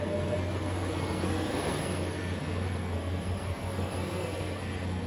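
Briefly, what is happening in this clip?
GWR Class 802 bi-mode train pulling out of the platform on its underfloor diesel engines, with a steady low engine hum under the rolling noise of the carriages going past.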